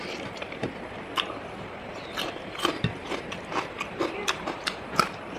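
A person eating chicken wings close to the microphone: irregular biting, crunching and chewing, with sharp clicks scattered through.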